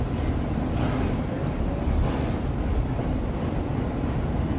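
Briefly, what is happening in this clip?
Crown Metal Products narrow-gauge 4-4-0 replica steam locomotive pulling its train of open coaches past and away.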